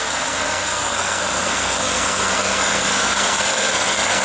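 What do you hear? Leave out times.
Class 156 Super Sprinter diesel multiple unit pulling away from the platform.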